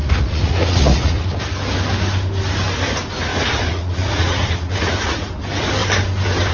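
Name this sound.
rubbing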